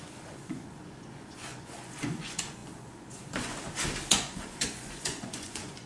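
A scattered series of light taps and knocks, the loudest about halfway through: a baby's hands patting the hardwood floor as he crawls.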